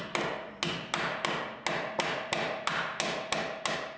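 Hand hammer striking a Chevy 1500's upper control arm at the ball joint, a steady run of hard blows about three a second, each with a short metallic ring.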